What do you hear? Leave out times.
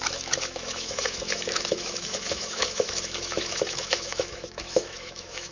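Wire whisk mashing overripe bananas in a stainless steel mixing bowl: rapid scraping and clicking of the wires against the metal through the soft banana.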